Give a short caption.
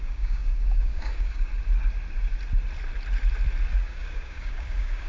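Water rippling and splashing along a plastic kayak's hull, with occasional paddle strokes dipping in, as it runs through a shallow river riffle. Under it is a steady low rumble.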